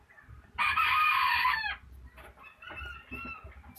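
A rooster crowing once, a loud call about a second long starting about a second in, followed by fainter, higher calls near the end.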